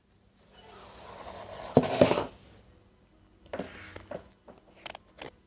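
Rubbing and knocking on a phone's microphone as a cat nuzzles it at close range: a rustle builds for about a second, then comes a burst of sharp knocks, then a few lighter taps.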